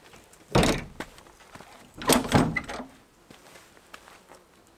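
A pickup tailgate drops open and stops with a heavy thunk about a second in. About a second and a half later comes a cluster of clunks and rattles as the aluminium canopy's rear door is unlatched and swung open.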